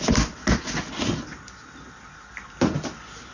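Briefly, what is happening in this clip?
Lid of a feeder-insect container being pressed shut.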